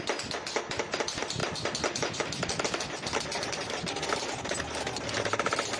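Several craftsmen tapping steel chasing punches with small hammers to emboss copper sheet, a dense, rapid clatter of overlapping metal taps.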